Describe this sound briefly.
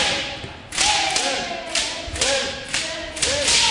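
Bamboo kendo shinai clacking sharply against one another in quick, irregular series as several pairs strike at once, the clacks ringing in a reverberant hall, with low thuds of stamping bare feet on the wooden floor among them.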